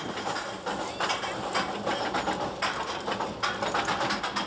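Roller coaster train being hauled up the lift hill: the lift chain clanking and the anti-rollback ratchet clicking in a steady run as the car nears the crest.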